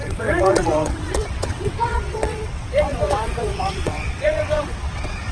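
People's voices calling and chattering during an outdoor ball game, in scattered short bursts, over a steady low rumble.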